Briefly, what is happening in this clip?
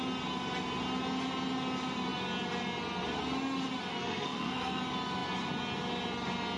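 Diesel engine of a CAT Kress slag pot carrier running.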